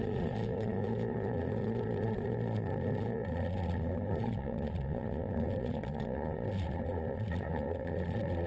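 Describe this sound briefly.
Can-Am ATV engine running while the quad is ridden, its revs rising and falling several times, with scattered short clicks and knocks over it.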